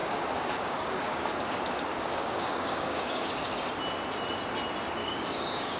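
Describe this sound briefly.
Outdoor ambience: a steady hiss with rapid, irregular high-pitched ticking throughout, and a faint thin whistle that comes and goes a few times.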